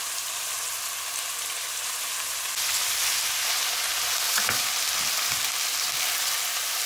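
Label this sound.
frying food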